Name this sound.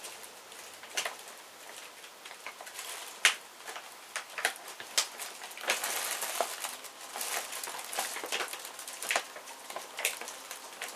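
plastic bag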